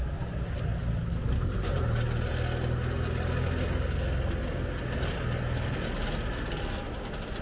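Engine of an old 1972 jeep running as it drives, heard from inside the canvas-topped cab as a steady low rumble.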